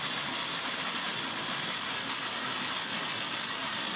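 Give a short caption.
Steam traction engines moving slowly while hauling a heavy low-loader, with a steady hiss of steam.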